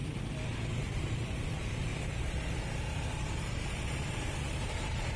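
Small motor scooter engine running steadily with road noise, heard from a scooter riding along a lane.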